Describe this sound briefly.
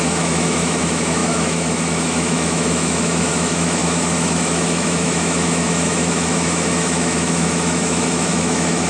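Propeller aircraft's engines and propellers running at a steady cruise, heard from on board as an even, unchanging drone with a low hum.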